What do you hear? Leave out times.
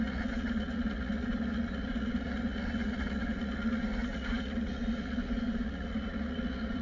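Motorcycle engines idling steadily, an even hum that holds without revving.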